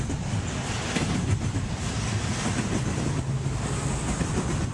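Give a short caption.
Freight locomotive horn sounding as the train approaches.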